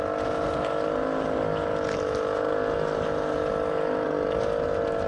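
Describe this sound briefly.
A boat engine running steadily at a constant speed: an even hum with a slight waver in pitch.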